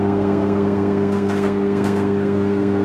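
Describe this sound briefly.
Steady low electrical hum from a running kitchen appliance, with a few light clicks of a fork against a pan.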